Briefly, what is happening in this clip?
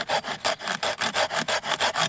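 Stedi folding pruning saw cutting through a thin branch by hand: even back-and-forth rasping strokes.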